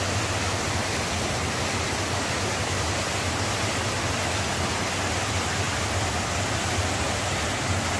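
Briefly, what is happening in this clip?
Mountain stream rushing over boulders and down small cascades, a steady unbroken rush of water.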